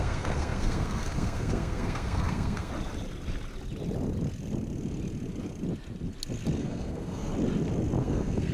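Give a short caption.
Wind buffeting the camera microphone on a fast mountain-bike descent, over a steady rumble of tyres on the trail.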